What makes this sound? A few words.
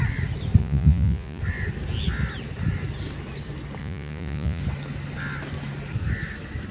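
crow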